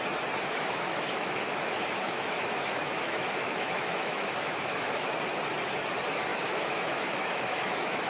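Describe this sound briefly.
Hurricane wind and heavy, wind-driven rain making a steady rushing noise.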